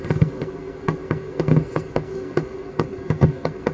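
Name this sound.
finger tapping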